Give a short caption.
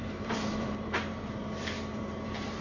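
A small appliance motor hums steadily.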